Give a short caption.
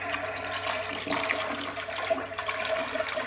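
1989 American Standard Glenwall wall-hung toilet flushing.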